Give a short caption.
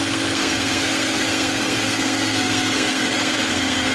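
Cordless drill running at a steady, constant speed, its bit boring through a key tab that has metal inside.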